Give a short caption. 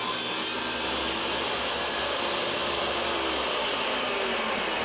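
Compact jobsite table saw running and cutting through a plywood drawer box.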